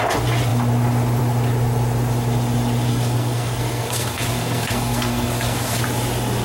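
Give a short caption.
Electrolux LFE10 front-load washing machine running mid-cycle.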